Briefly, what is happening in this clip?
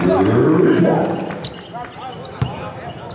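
Indoor basketball game: a ball bouncing on the court among sneaker squeaks and players' and crowd voices in a large gym.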